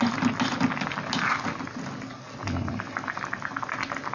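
Noodle broth boiling in an aluminium wok, a dense rapid bubbling that grows busier in the second half. A few light spatula knocks against the wok in the first second and a half.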